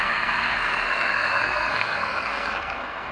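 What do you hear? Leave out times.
Small electric motors spinning the propellers of a homemade air-propelled model car.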